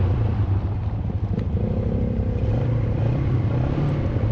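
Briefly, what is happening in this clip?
ATV engine running at low speed, its pitch rising and falling a little as the throttle changes.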